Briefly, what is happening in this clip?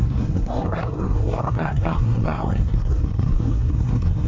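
Harley-Davidson Dyna Street Bob's Twin Cam 103 V-twin engine running steadily at highway cruising speed, a constant low drone with no change in pace.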